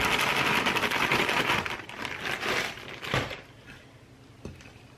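Brown sugar poured from a plastic bag into the ceramic crock of a slow cooker: a dense, fast crackling rustle of bag and falling sugar for about two seconds. Then quieter rubbing as the sugar is spread by hand over the bottom, with one sharp knock a little after three seconds.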